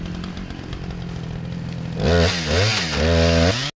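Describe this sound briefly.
Chainsaw cutting into the base of a dead tree: it runs at full throttle.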